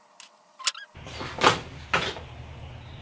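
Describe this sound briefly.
Unpacking sounds: faint scratching, rustling and small clicks of cardboard and plastic packaging being handled as parts are pulled from the box.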